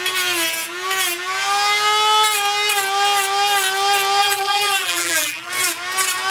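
Handheld rotary tool with a cut-off disc, whining at high speed as it cuts a tripod head. Its pitch sags briefly about half a second in and again a little past halfway, when the disc bites into the work, and recovers each time.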